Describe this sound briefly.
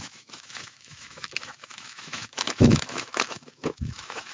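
Plastic packaging and bubble-wrap bags crinkling and rustling as they are handled and packed.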